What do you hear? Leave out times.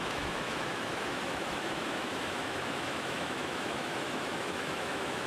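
A rocky stream rushing over boulders in small cascades into a pool, a steady rush of water.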